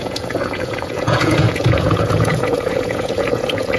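Meat-and-tomato stew boiling in an open aluminium pressure cooker: a steady crackly bubbling, louder for about a second from just over a second in. The stew is cooked through.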